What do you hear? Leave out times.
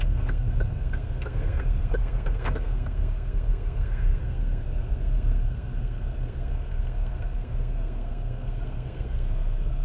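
Inside a car: steady low engine and road rumble as it rolls slowly and pulls into a parking space, the engine still idling after it stops.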